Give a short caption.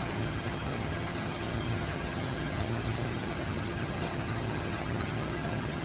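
Marine diesel engine running steadily: a loud, constant mechanical din with a steady high-pitched whine over it.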